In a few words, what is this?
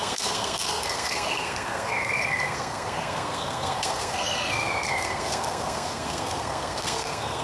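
leaf rustling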